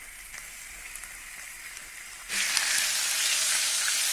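A few faint clicks of a fork against a pan, then, about two and a half seconds in, a sudden loud, steady sizzle of veal belly chops frying in a hot pan.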